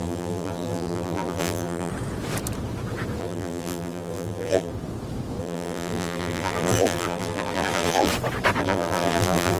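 A corgi panting, with short yelps that fall in pitch, several of them in the second half.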